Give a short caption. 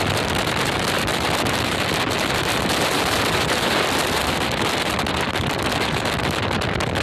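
Car driving on a wet, slushy road with wind buffeting the microphone.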